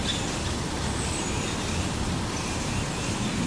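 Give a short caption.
Small birds chirping here and there in woodland over a steady outdoor hiss.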